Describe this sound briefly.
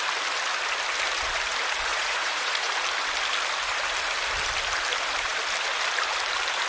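Stream water splashing and rushing steadily over a small cascade.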